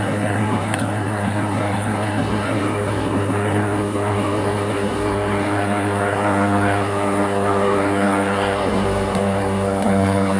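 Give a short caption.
A motor engine running steadily.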